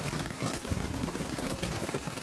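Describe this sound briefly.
Indistinct chatter of voices over a dense, steady background noise.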